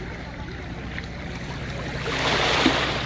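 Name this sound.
sea waves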